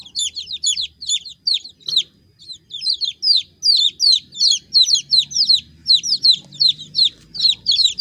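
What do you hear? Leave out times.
Several young chicks peeping nonstop: rapid, high-pitched cheeps overlapping one another.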